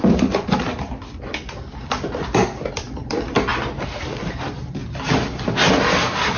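Cardboard boxes of dishes being handled: several sharp knocks and taps as boxes are set down and picked up, and a longer scraping rub of cardboard a little after five seconds in as a boxed set is slid out.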